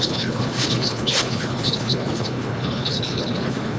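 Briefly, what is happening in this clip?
Pencil scratching on sketchbook paper in short, irregular strokes, over a steady background hum and hiss.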